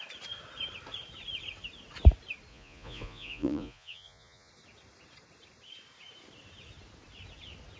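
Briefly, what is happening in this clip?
A young chick peeping over and over in quick high cheeps, pausing a few times.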